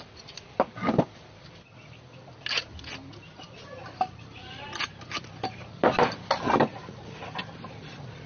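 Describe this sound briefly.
Scattered clicks and taps of a steel try square and metal ruler being set down and moved on wooden boards, with a pencil scratching marking lines.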